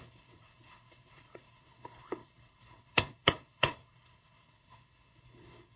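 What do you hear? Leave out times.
Hands slapping and tapping while signing: a few soft taps and brushes.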